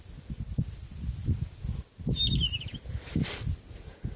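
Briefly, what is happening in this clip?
Wind buffeting the phone's microphone in irregular low gusts.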